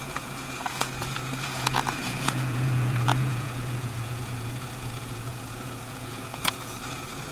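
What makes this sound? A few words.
hum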